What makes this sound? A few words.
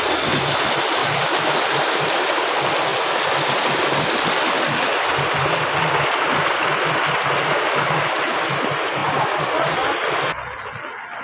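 floodwater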